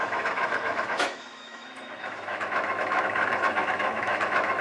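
Metal lathe cutting: the machine running with a dense rattling crackle of the tool taking a cut. There is a sharp click just over a second in, a quieter spell of about a second, and then the cutting noise returns at full strength.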